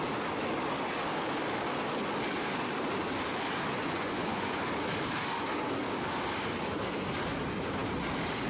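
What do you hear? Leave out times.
Freight train cars rolling past, a loud steady rumble with the wheels clicking over the rail joints.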